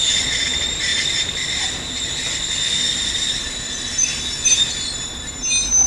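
High-pitched squeal of steel train wheels: several steady shrill tones that start suddenly, hold for about six seconds with brief louder peaks near the end, then stop, as an electric railcar comes slowly into the station's passing loop.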